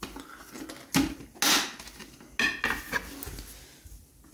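Hard plastic parts of a Minion popcorn bucket knocking and clicking as it is handled, a handful of sharp taps with the loudest about one and a half seconds in.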